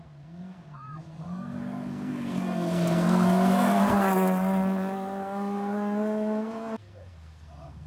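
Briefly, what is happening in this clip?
Rally car engines revving hard on a gravel stage.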